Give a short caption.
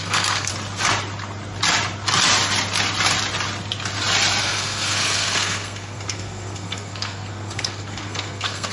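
Frying pan clattering and scraping on a gas hob's grate as it is moved and tossed.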